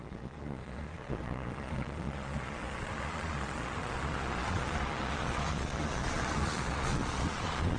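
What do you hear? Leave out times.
Twin-engine jet airliner climbing away after takeoff.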